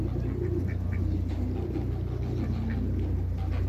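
Pigeons cooing in low, wavering notes over a steady low hum.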